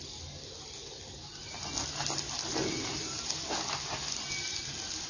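Ghee sizzling steadily on a hot tawa under a frying mooli paratha, with a few soft scrapes of a steel spoon spreading ghee over the paratha a couple of seconds in.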